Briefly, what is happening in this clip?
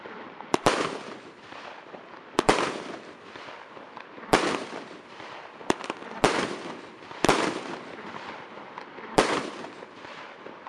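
Weco 'Hurricane' fireworks cake firing shot after shot.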